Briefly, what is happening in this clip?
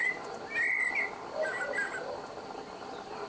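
Eurasian blackbird singing a slow, unhurried phrase.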